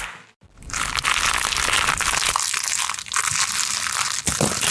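Cellophane candy wrappers crinkling and crackling as a sock puppet munches a mouthful of wrapped candies, starting about a second in after a short silence, with sharper crackles near the end.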